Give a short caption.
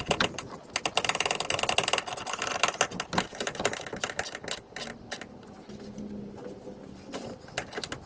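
Hose clamp on a new intercooler hose being tightened with a long-shafted hand tool.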